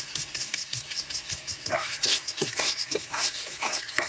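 Hands scraping and gathering chopped onion on a stone grinding slab, with glass bangles clinking in irregular scrapes and clicks; near the end the stone roller is set onto the slab.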